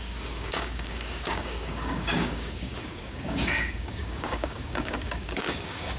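A few scattered soft clicks and taps from plastic LEGO pieces and the phone being handled, the sharpest near the end.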